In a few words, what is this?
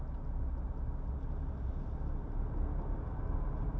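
truck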